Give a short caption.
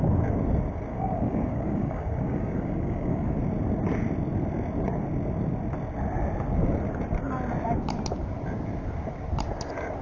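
Wind blowing on the microphone of a camera riding on a BMX bike, over the steady rolling noise of its tyres on asphalt.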